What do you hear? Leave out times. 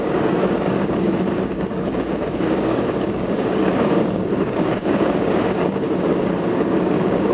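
Steady engine and tyre noise of a car cruising along a road, heard from inside the cabin.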